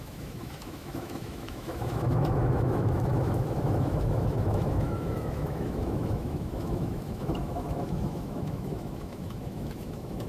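A long roll of thunder that swells about two seconds in and slowly rumbles away, over rain falling on the street.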